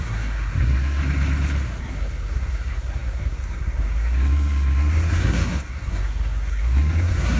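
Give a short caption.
Engine of a heavily modified 1987 Ford Ranger rock crawler running under load as it climbs over boulders.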